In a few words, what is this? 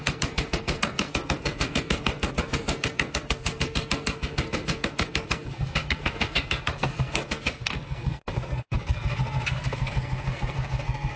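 power hammer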